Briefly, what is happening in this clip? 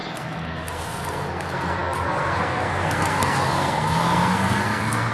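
Road traffic.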